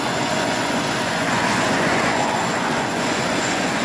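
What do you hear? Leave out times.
Freight cars rolling through a rail yard: steel wheels squeal in a long, high, steady tone over the rumble of wheels on rail.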